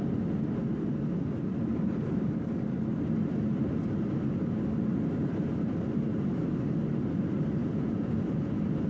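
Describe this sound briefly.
Cabin noise of an Airbus A321-200 climbing after take-off, heard from a window seat behind the wing: the engines and rushing air make a steady low rumble with a faint constant hum on top.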